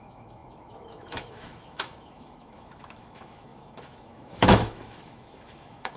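A few light knocks and clicks, then one louder short thump nearly four and a half seconds in, over low steady background noise.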